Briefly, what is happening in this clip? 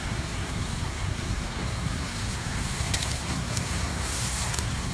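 Small fire of dry leaves and twigs crackling.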